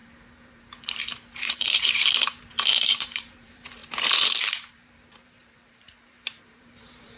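Paper clips, push pins and binder clips rattling inside a stacked clear plastic container as it is tilted and turned, in three or four bursts, the last the loudest. A single sharp click follows a couple of seconds later.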